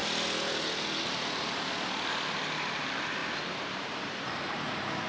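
Motor scooter on the move: a steady rush of wind and road noise with a faint engine hum underneath.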